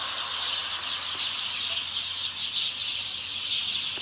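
A large flock of sparrows chirping all at once, many overlapping high chirps blending into a continuous, dense chatter.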